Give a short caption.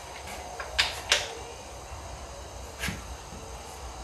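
Torque wrench tightening the main bearing cap bolts of a Jeep 258 (4.2 L) inline-six block in steps.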